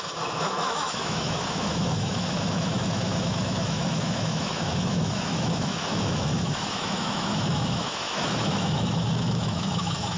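V8 engine of a 1938 Ford Club Coupe hot rod running with its throttle worked by hand at the carburetor linkage. The revs rise and fall a little, with a brief dip about eight seconds in.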